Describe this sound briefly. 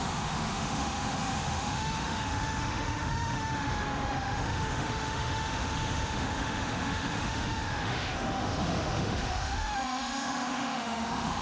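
FPV quadcopter's electric motors and propellers whining steadily, heard from the onboard camera with wind rushing over the microphone.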